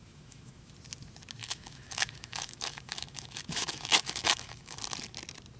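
Crinkling of trading card packaging handled in gloved hands: an irregular run of sharp crackles, loudest a little past the middle.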